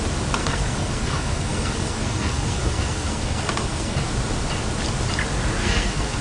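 A few faint, separate clicks at uneven spacing over a steady low hiss.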